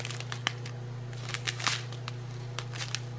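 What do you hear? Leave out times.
Small plastic zip-lock bags of round diamond-painting drills crinkling in the hands in irregular bursts as the strip of bags is turned and handled. A steady low hum runs underneath.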